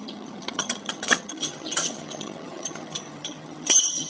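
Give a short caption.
Metal clicks and clinks of a socket and bar undoing the wheel nuts on a steel wheel, the loosened nuts rattling and chinking as they come off.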